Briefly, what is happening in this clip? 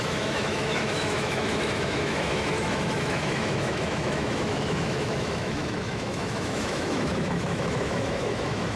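CSX double-stack intermodal freight cars rolling past: steady wheel-on-rail rumble with clickety-clack over the rail joints.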